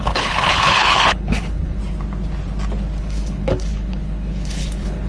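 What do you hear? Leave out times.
Dry brown rice and mixed grains poured into tall storage jars, a hissing rush of falling grain.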